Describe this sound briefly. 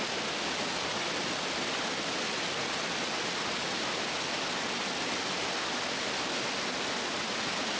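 River rapids.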